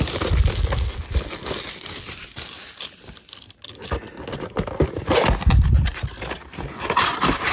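Plastic shrink wrap being picked at, torn and peeled off a cardboard trading-card box, crinkling and crackling irregularly, quieter for a moment midway and busier again after.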